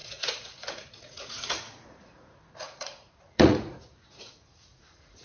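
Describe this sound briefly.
Handling noise: irregular knocks, clicks and rustles as a cordless chainsaw and cardboard boxes are moved about and set down on a wooden workbench, with a handful of louder thuds.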